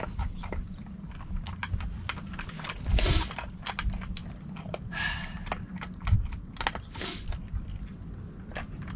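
Golden retriever puppy eating dry food from a metal bowl: rapid, irregular crunching and clicking of chewed kibble. Two louder rustles come about three and seven seconds in.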